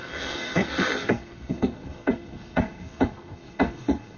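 An M5 first (taper) tap being turned by hand into a pre-drilled hole in aluminium extrusion, giving a run of light ticks, roughly two a second, as it cuts the thread.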